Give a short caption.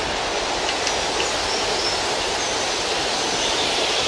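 Steady outdoor nature ambience: an even rushing noise like moving water or wind through foliage.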